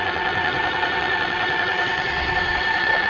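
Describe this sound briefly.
Electric lift motor of a Glide 'n Go XR power seat lift lowering the occupied seat, with a steady whine.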